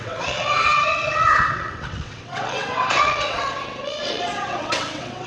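Children's voices shouting and chattering in play, high-pitched and in several loud bursts.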